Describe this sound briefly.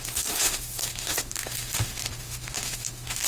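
Foil trading-card pack wrappers being torn open and crinkled by hand, in a run of short rustling bursts, over a faint steady low hum.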